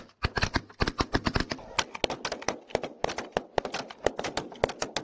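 Several shotguns firing together in rapid, overlapping volleys: a dense run of sharp shots, about five or six a second, some loud and some fainter.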